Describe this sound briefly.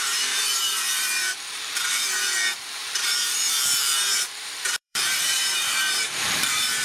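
Hand-held angle grinder with a flap disc grinding a forged steel blade: a steady, wavering whine with frequent brief dips in level.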